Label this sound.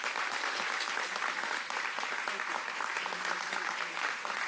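applause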